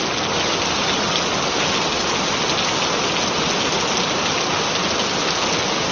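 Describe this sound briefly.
Steady gentle rain falling on a surface: an even hiss of patter with scattered single drop ticks.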